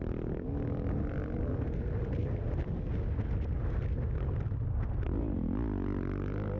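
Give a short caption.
Dirt bike engine running hard under load, its pitch rising and falling repeatedly as the throttle is opened and closed, with a steady rush of wind noise underneath.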